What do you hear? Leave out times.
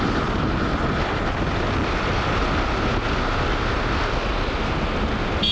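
Wind noise and engine rumble from a sport motorcycle riding at speed through city traffic, heard from a rider-mounted action camera.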